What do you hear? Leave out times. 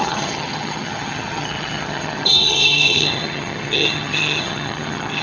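Steady road traffic noise with vehicles passing. A vehicle horn honks.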